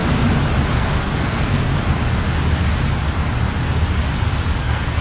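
Steady rushing noise with a heavy low rumble, typical of wind buffeting the camcorder's microphone outdoors.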